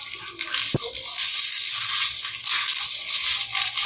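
A fork and a wooden stick scraping against a nonstick appam pan as crisp-bottomed potato-semolina balls are turned over in their cups. There is a sharp knock about a second in, and the scraping is loudest in the middle.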